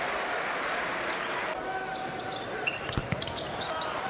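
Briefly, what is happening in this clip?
Steady crowd noise in a basketball arena, with a few single thuds of a basketball bouncing on the hardwood court.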